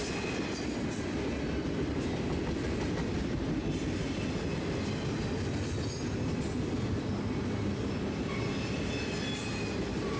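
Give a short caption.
BNSF double-stack container train's well cars rolling past close by: a steady rumble of steel wheels on rail with clatter over the joints. A few brief, faint high wheel squeals come through.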